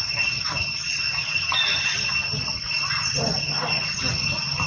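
Steady chorus of insects droning on a few fixed high pitches, with faint irregular sounds underneath.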